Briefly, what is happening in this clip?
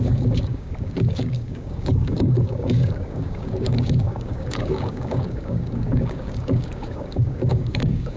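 Small waves lapping and slapping irregularly against the hull of a sit-on-top kayak, with wind buffeting the microphone.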